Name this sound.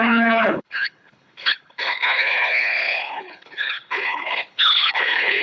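donkey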